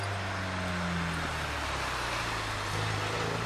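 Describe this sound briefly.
Mercedes-AMG CLA35 4Matic+ with a Milltek aftermarket exhaust, its turbocharged four-cylinder running at low revs as the car drives slowly, the pitch rising and falling gently.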